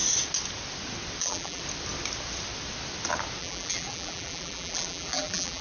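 A metal spoon clinking and scraping against metal bowls as thick bean stew is ladled out, a few scattered light clicks.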